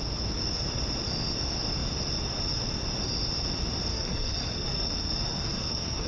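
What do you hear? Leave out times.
Crickets calling in a steady night chorus: several high, unbroken trilling tones at different pitches, over a low rumble of background noise.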